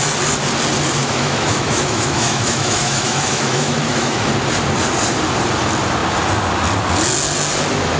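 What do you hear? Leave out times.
Two monster trucks' supercharged V8 engines revving and running hard as they race around a dirt stadium track.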